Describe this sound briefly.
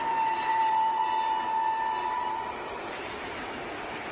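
Electric locomotive horn of an Indian passenger train: a few faint short notes as the train approaches.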